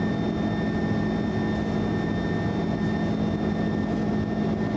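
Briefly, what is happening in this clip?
Airbus A330-200 turbofan engines running at climb power, heard from inside the cabin beside the wing. A steady, loud rush of engine and airflow noise with a few constant whining tones, unchanged throughout.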